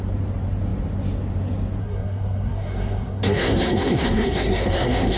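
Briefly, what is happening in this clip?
Woodworking on a wooden handle: a few sharp taps.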